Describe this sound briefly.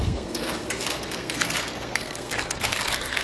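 Close handling noise.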